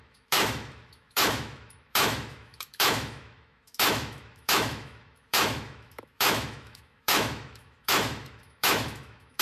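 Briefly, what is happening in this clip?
Palmetto State Armory handgun fired repeatedly at an indoor range.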